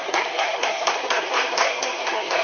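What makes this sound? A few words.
hammer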